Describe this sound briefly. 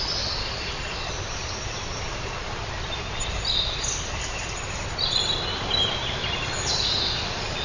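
Outdoor nature ambience.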